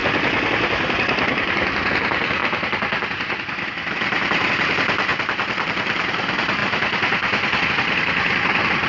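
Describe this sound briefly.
Jumping-jack rammer compactor pounding gravel.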